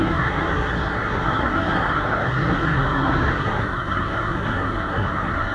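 Motorcycle riding slowly through traffic: the engine running steadily under a haze of wind and road noise.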